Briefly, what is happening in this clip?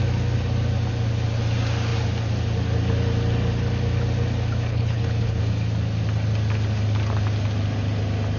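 Auto-rickshaw engine running steadily at cruising speed, heard from inside the open cabin as a constant low drone.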